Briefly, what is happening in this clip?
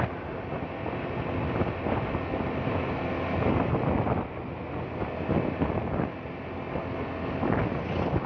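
Wind buffeting the microphone of a moving motorcycle, gusty and uneven, with the motorcycle's engine running steadily underneath.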